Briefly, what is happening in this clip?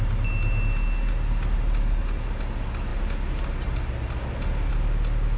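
Car driving, heard from inside the cabin: steady low engine and road rumble.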